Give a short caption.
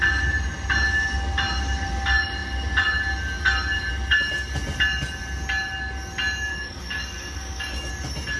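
Railcars rolling past with a steady deep rumble.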